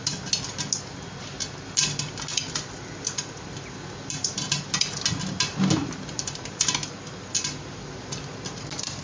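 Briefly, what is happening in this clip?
Popcorn kernels popping in hot oil in a pan under a glass lid: irregular sharp pops, coming thick in some stretches and sparse in others, over a steady hiss of frying oil.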